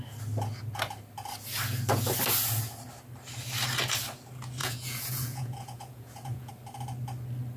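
Paper pages of a coloring book being turned and handled: a few soft rustles and light clicks, over a faint steady low hum.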